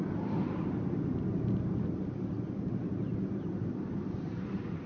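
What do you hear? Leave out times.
A car driving.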